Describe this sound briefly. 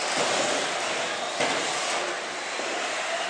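Electric radio-controlled cars, among them a Traxxas Slash 4x4 short-course truck, running on an indoor track: their motors whine, the pitch rising and falling again and again with the throttle, over a steady noisy background.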